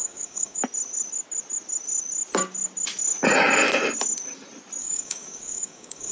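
A tyre plug insertion tool being forced into a puncture in a tyre's tread: a sharp click about two seconds in, then a short scrape about a second later. Insects chirp steadily at a high pitch behind it.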